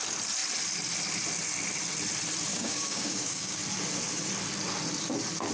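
Ground onion paste sizzling steadily in hot oil in a metal pan as it is scraped in from the mixer jar. A spoon starts stirring with a few light scrapes near the end.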